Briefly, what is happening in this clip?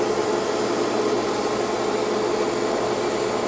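Zephyr ring saw running steadily while its water-fed ring blade cuts through a sheet of glass: an even, unbroken motor whine with a hiss over it.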